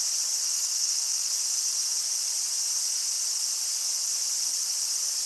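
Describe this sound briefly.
Steady high-pitched drone of an outdoor insect chorus, unbroken throughout, with a few faint ticks here and there.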